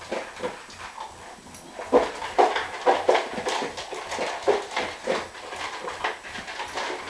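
A puppy eating dry kibble from a bowl: a quick, irregular run of crunching and chewing, louder from about one and a half seconds in.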